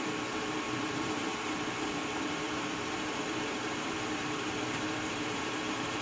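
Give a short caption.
Metal lathe running at a steady speed, its chuck spinning a rifle barrel set up for cutting the muzzle thread: a steady machine hum with a few held pitches.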